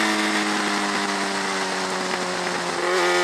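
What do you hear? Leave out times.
Sport motorcycle engine running hard.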